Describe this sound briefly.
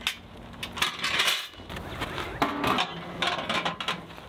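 Irregular clatter of sharp knocks and metallic clinks.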